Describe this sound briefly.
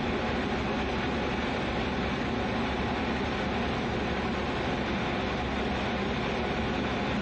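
Electric locomotives rolling slowly past at close range, making a steady, loud running noise.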